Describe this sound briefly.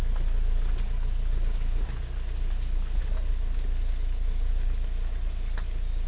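Wind buffeting the microphone: a low rumble that swells and dips in gusts.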